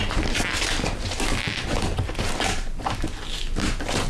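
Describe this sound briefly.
Packing tape being peeled and ripped off a cardboard box in a run of short, irregular tugs, with crinkling as the torn-off tape is crumpled in the hand. The tape is stuck on very well, so it comes away in bits.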